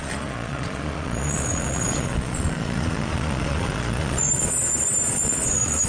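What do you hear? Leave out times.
Tow truck engine running as the truck moves off with a towed vehicle.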